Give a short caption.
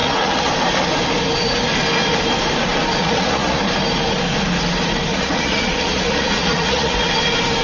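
Empty coal hopper cars of a freight train rolling past at a steady pace: a continuous, loud rolling noise of steel wheels on rail, with a faint squeal running through it.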